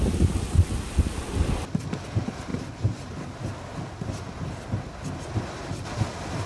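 Heavy rain hissing steadily, with gusts of wind rumbling on the microphone. The wind rumble eases suddenly about one and a half seconds in, and the rain carries on.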